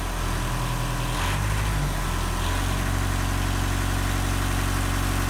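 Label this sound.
boat engine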